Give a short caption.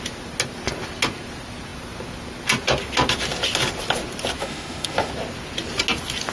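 Scattered, irregular sharp clicks and ticks of a hand screwdriver snugging down the small screws that fix a motherboard to the metal standoffs of a PC case.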